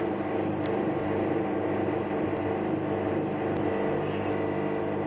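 Steady low electrical hum, such as a kitchen appliance or fan running, with a few faint ticks.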